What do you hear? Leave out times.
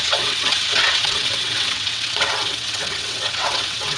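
Nishasta (wheat-starch) batter sizzling and bubbling in a hot pan.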